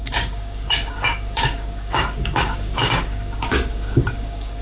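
Metal spoon clinking and scraping against a clear glass bowl of kefir while scooping from it: about ten short, uneven clinks over four seconds.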